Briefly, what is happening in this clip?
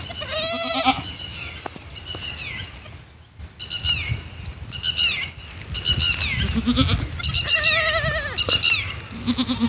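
Goat kids bleating.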